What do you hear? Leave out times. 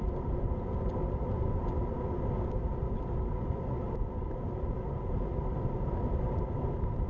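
Steady low wind rumble buffeting a bicycle-mounted action camera's microphone as the bike rolls along at speed.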